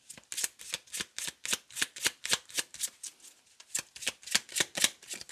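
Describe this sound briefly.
A deck of Lenormand cards being shuffled by hand.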